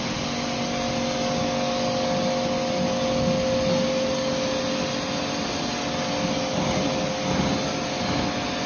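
Pressure washer running, its jet spraying water through a radiator core to wash it clean. The spray gives a steady hiss over an even whine from the pump.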